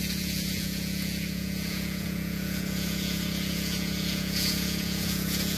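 Small engine of an orchard power sprayer running at a steady speed, a constant hum that never changes pitch, with a steady hiss above it.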